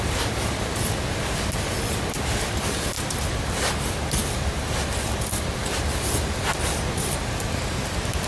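ESEE Laser Strike knife carving a feather stick: the blade shaving thin curls down a dry stick in short scraping strokes, with a louder stroke at the very end.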